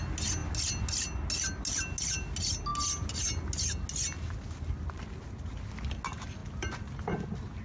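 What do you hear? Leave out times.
Kitchen knife being sharpened on a whetstone.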